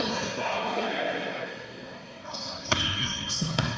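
Basketball game sounds in a gymnasium: sneakers squeaking on the hardwood court and a basketball bouncing, with players' voices, echoing in the large hall. The squeaks and bounces come thickest in the last second or so.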